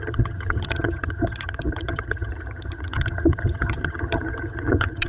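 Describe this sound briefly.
Water sloshing and slapping against a kayak hull, in low surges, with many small sharp ticks and knocks from the boat and gear being handled.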